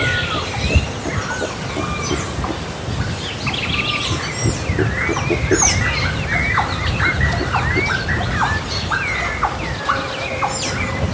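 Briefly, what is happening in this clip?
Many birds chirping and calling at once over a steady insect drone.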